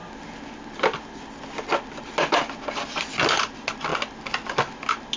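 Computer keyboard being typed on in sparse, irregular keystrokes, with one louder, longer knock about three seconds in.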